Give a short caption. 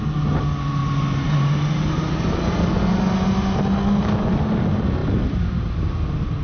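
Kawasaki ZX-6R 636 inline-four engine on track, revving up hard and dropping back again and again as it accelerates out of corners and closes off into the next.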